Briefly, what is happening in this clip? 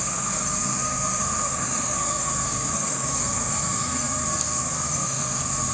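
A steady insect chorus, a high buzz with rhythmic chirping, over the low steady drone of a CSX ES44AH diesel locomotive's GE GEVO V12 engine as it approaches.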